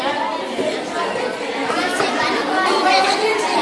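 Crowd of schoolgirls chattering all at once in a large hall: many overlapping voices, steady and continuous.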